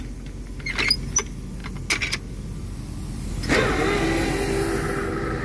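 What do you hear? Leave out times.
Steady drone of a tractor running at raised hand-throttle revs to drive the pump filling a digestate tanker.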